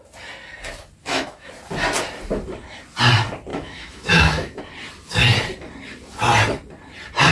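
A man breathing hard from exertion: a short, forceful exhale or gasp about once a second, in rhythm with his push-up reps during burpees.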